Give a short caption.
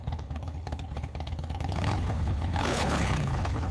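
2003 Harley-Davidson Softail Deuce's fuel-injected Screaming Eagle 95-inch V-twin idling through Vance & Hines exhaust with a deep, even pulse.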